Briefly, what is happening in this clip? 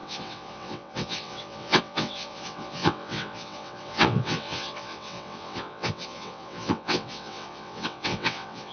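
A deck of oracle cards shuffled by hand: a fairly faint, irregular patter of soft card slaps and clicks.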